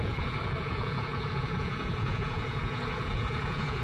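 Fishing trawler's engine running steadily, a continuous low drone.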